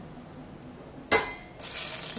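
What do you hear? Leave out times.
Urad dal bonda batter deep-frying in hot oil in a kadai.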